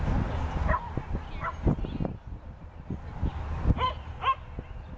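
A dog barking in short, sharp yips: two near the start and two louder ones about four seconds in.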